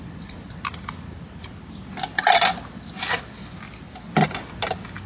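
Light handling noises: a few small clicks and knocks, with one short noisy burst about two and a half seconds in, over a faint steady hum.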